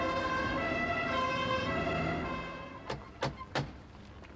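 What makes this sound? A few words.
siren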